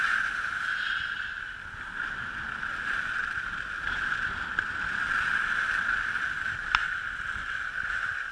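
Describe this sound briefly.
Skis sliding and scraping over packed snow, swelling and fading with each turn, with a few sharp clicks along the way.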